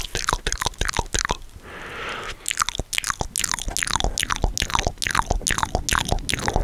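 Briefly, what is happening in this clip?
Wet mouth sounds made with hands cupped around the lips right against the microphone: runs of rapid clicks and smacks, broken by short pauses.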